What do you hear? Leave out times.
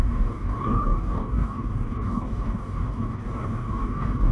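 Motorcycle riding along a road: the engine runs steadily under a rumble of wind on the microphone, with a steady whine running through it.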